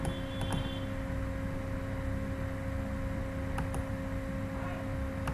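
Steady electrical hum of two low tones, with a handful of faint computer mouse clicks scattered through.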